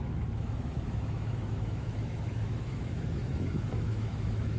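A car engine idling steadily with a low rumble.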